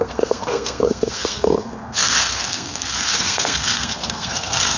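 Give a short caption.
Dry leaf litter and brush rustling and crackling underfoot as someone walks through the underbrush.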